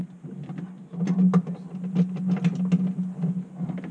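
Hands working a plastic PVC drain pipe and its slip-joint coupling at a garbage disposal outlet: irregular clicks, knocks and scraping of plastic, with a sharp click right at the start, over a low steady hum.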